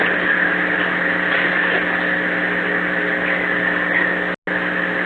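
Steady electrical hum and hiss from a security camera's built-in microphone, with the sound cutting out completely for a split second about four and a half seconds in.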